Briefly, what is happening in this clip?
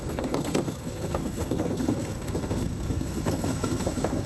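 Ice boat's steel runners running fast over rough lake ice: a loud, steady, grainy rumble and chatter that starts suddenly.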